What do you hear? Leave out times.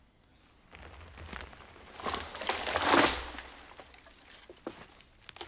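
A small, shallow-rooted spruce being pushed over by hand.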